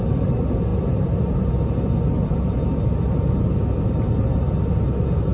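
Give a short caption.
Steady low rumble of an airliner in flight heard from inside the passenger cabin, with a faint steady high whine above it.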